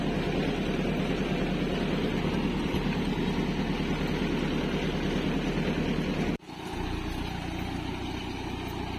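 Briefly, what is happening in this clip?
Tractor's diesel engine running steadily while pulling a working garlic planter.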